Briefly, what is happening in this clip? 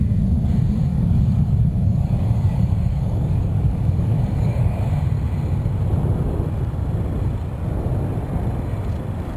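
BAe 125 business jet taking off.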